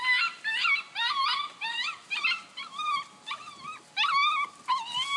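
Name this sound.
puppy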